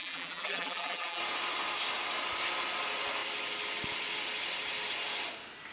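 Lift motor of a Tiller liftmobile bag lifter running steadily for about five seconds, driving its platform up, then cutting off; a couple of knocks just before it starts.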